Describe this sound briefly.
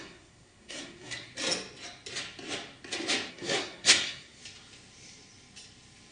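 Flexible painting knife scraping and rubbing oil paint onto a stretched cotton canvas in a quick series of short strokes.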